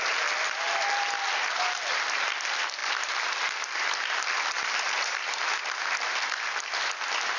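Auditorium audience applauding steadily, with a few voices calling out in the first couple of seconds.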